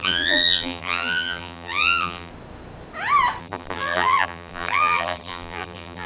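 Newborn puppy squealing in a run of short, high cries that rise and fall in pitch, about one or two a second, while its mother licks it clean just after birth.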